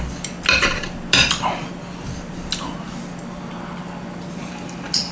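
Metal chopsticks clicking against dishes: two sharp clicks in the first second and a half, then low room noise, with another click near the end.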